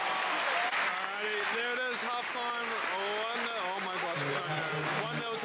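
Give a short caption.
Football stadium crowd: many voices calling and chattering at once, with applause running through.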